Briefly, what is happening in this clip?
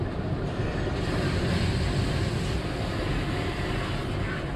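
Automatic tunnel car wash equipment heard from inside the car's cabin: a steady low rumble.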